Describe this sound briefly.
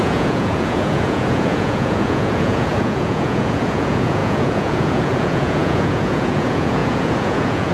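Waterfall's falling water rushing loudly and steadily, with no change in level.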